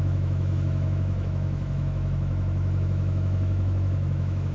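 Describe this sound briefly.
Boat engine on a Bangkok river boat.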